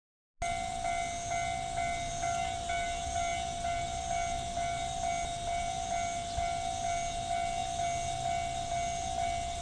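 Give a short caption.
Japanese railway level-crossing warning bell ringing steadily in a regular repeating pattern.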